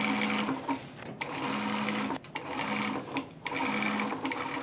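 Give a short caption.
Pfaff sewing machine topstitching around the cuff of a boot made of stiff material.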